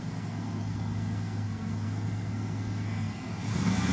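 Pickup truck engine running steadily at low revs. About three and a half seconds in it grows louder and a rushing noise joins it.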